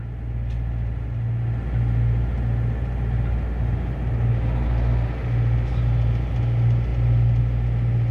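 A small locomotive's engine running steadily with a low, even hum, heard from the cab as the train rolls along the track.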